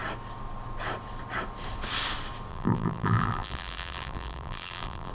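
Ballpoint pen sketching straight lines on a sheet of paper: a few faint scratchy strokes, the longest lasting about a second past the middle. Two soft low thumps about two and a half seconds in.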